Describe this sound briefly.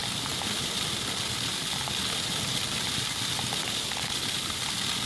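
Steady hiss and patter of falling wet snow on the surfaces of a snowy yard, with a few sharp taps.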